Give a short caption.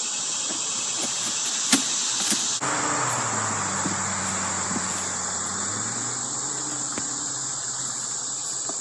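Steady high-pitched chorus of insects, with scattered light clicks and scuffs of footsteps on rock.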